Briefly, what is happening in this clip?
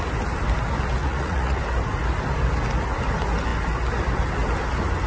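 Steady low rumbling background noise with a hiss and no distinct voices or calls.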